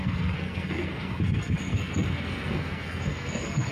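Komatsu hydraulic excavator's diesel engine running steadily as it works, with a few dull thumps scattered through.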